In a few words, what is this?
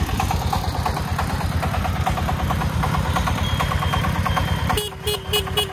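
diesel engine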